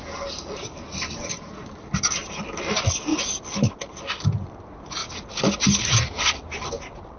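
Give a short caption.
Bursts of scraping and cutting on foam insulation board.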